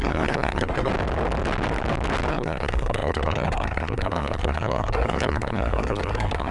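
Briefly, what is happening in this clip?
Wind rushing over a bicycle-mounted camera's microphone at racing speed: a loud, steady rumble, heaviest in the low end.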